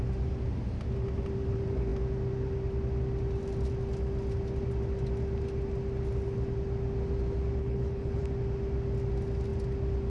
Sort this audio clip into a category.
Soundscapes > Urban